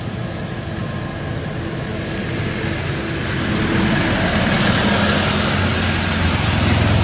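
A motor vehicle approaching on a wet road. Its tyre hiss and engine hum grow steadily louder from about halfway through.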